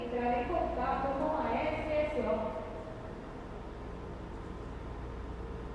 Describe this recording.
Gravamos dentro de um vagão da estação da sé, próximo ao horário de pico.